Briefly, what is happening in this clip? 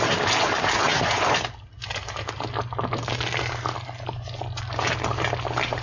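Thick, creamy alfredo sauce simmering and bubbling in a pan while a spatula stirs it.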